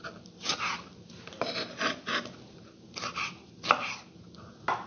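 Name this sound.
knife chopping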